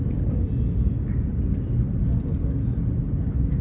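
A steady low rumble of room background noise.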